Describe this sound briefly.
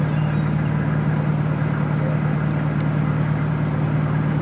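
Narrowboat diesel engine running steadily at cruising speed, a constant low drone.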